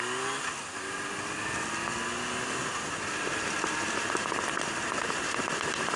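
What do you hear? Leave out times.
Yamaha YZF600R Thundercat's inline-four engine accelerating.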